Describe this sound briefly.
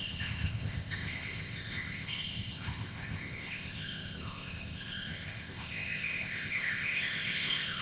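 Steady high-pitched insect chorus, like crickets or cicadas, with birds chirping in short falling notes over it, over a low steady rumble.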